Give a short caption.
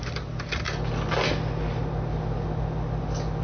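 Aluminium foil crinkling and crisp chicken wings being pulled apart by hand.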